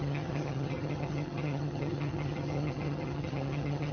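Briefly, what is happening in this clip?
Steady low electrical hum in a kitchen.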